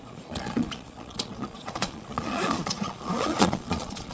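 A hard-sided fishing bakkan (tackle bag) being handled and its lid lifted open: scattered light knocks, scrapes and rustling, with a sharper click near the end.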